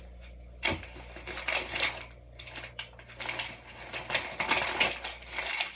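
Rustling and light clattering of packaged soap bars being rummaged through by hand in a fabric storage bin, with a sharper knock about half a second in.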